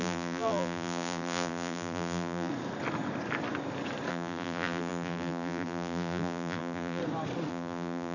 Dawn opening ceremony for the 2016 Harbourview Sculpture Trail
Te Atatu Peninsula, Auckland, New Zealand